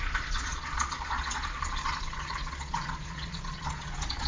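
Cold brew coffee concentrate poured in a thin stream from a jar into a paper-lined drip-coffee brew basket, a faint, steady trickle with small splashes.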